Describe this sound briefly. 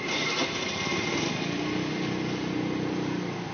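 A small engine running steadily.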